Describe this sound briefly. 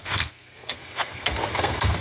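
Battery-powered socket driver running in several short bursts as it spins out the bolts of a 2016 Toyota Camry's driver knee airbag assembly.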